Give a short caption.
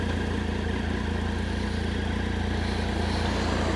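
Triumph Street Triple 675's inline three-cylinder engine running steadily at low revs, close to idle, with no revving or gear changes.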